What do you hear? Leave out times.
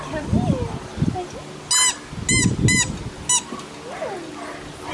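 Six-week-old Australian Shepherd puppy yipping and whimpering.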